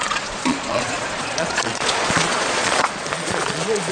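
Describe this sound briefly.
A few sharp clicks of trekking-pole tips striking the trail, over a steady rush of river water and faint, indistinct voices.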